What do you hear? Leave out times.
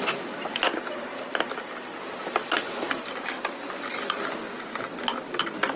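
Car alternator being reassembled by hand: metal parts and a screwdriver clicking and clinking against the housing in irregular sharp taps.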